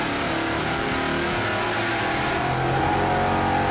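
Small-block Chevy V8 (Dart SHB, 400 cubic inches) running at wide-open throttle on an engine dyno during a pull on a 150-horsepower nitrous shot, revs climbing.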